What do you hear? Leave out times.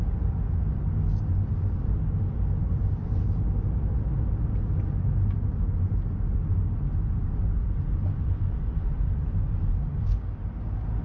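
Car driving at speed on an expressway: a steady low rumble of road and engine noise.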